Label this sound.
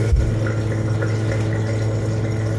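electrical hum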